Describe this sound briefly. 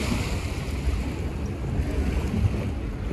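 Waterfront ambience.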